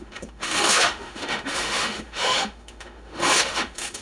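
Plastic glue pens and glue bottle being handled and pushed against a plastic holder: a series of about five raspy rubbing sounds, the loudest about a second in.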